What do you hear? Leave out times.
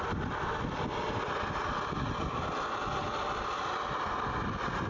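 Large radio-controlled model Mi-24 Hind helicopter in flight, its motor whine and rotor noise steady and loud, swelling and dipping in pitch as it manoeuvres.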